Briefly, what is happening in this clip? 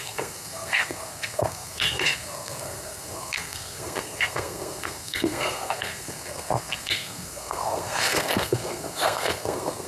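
Close-miked eating by hand: chewing with wet lip smacks, and fingers squishing and mixing rice with curry on the plate, heard as irregular soft clicks and short squishy bursts.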